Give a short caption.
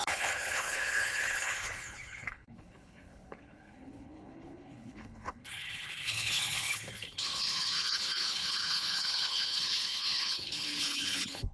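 Circular saw ripping plywood in two long cuts.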